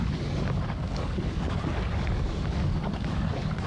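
Wind buffeting the camcorder microphone: a steady low rumble, with scattered faint ticks from handling of the camera.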